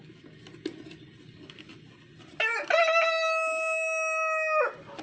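A rooster crowing once: a single long held crow beginning about halfway through and breaking off with a drop in pitch near the end. Before it, faint clicks and rustling as a cardboard poultry carrier box is latched shut.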